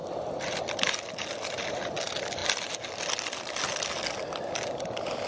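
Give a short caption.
Portable gas-canister stove burning with a steady hiss under a pot of water, with irregular crinkling and crackling as dry ramen noodles are broken up and a packet's contents are tipped into the pot.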